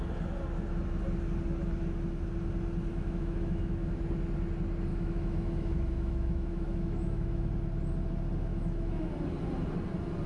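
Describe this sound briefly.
Mazda 3's 2.3-litre four-cylinder idling with a steady hum, heard from inside the cabin while stopped.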